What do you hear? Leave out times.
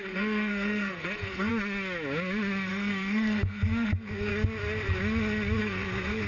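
KTM 125 two-stroke motocross engine revving hard, its pitch rising and falling as the throttle is worked through the gears.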